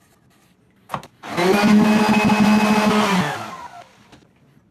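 Random orbit sander switched on with a click, running steadily with a high whine for about two seconds, then winding down as it is switched off.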